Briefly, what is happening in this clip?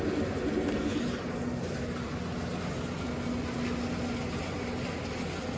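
Thermal drying system of a PP raffia recycling line running.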